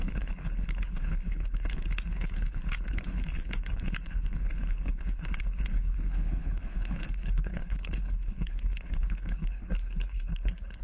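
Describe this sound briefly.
Mountain bike riding over a stony dirt track, heard from a camera mounted on the bike: a steady loud rumble with a constant scatter of rattling clicks and knocks from the bike jolting over the gravel.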